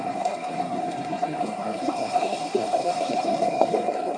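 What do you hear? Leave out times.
Underwater sound picked up through a camera housing: scuba divers' regulator bubbles and rushing water noise, over a steady hum.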